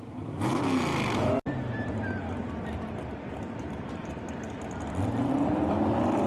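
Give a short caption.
Super stock gas pulling truck's engine at full throttle dragging a weight-transfer sled.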